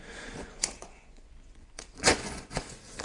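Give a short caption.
A cardboard shipping box being cut open along its tape, its flaps pulled back, and plastic packing wrap and air-cushion bags handled, crinkling and rustling, with scattered knocks of cardboard and tool.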